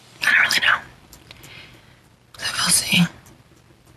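A woman's voice: two short, quiet, half-whispered phrases, one about half a second in and another about three seconds in.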